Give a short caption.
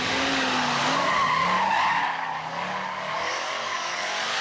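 Late-1960s Ford Mustang doing donuts: the rear tires squeal in a long wavering screech while the engine revs up and down.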